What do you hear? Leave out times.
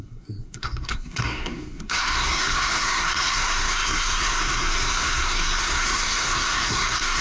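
DeWalt cordless drill fitted with a socket, spinning nuts down onto engine cylinder studs. It is used as a plain drill, not an impact driver. Its motor runs in several short bursts with pauses.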